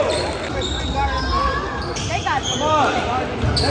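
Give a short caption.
Live game sound of a basketball being dribbled on a hardwood gym floor, with many short sneaker squeaks as players cut and stop, and scattered voices of players and spectators.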